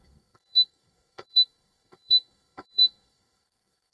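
Brother PE800 embroidery machine's operation panel beeping: five short, identical high beeps about three-quarters of a second apart, each one acknowledging a press of the arrow key that pages through the LCD screens.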